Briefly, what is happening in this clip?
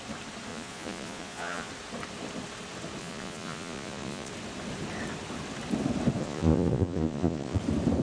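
Thunderstorm: heavy rain falls steadily.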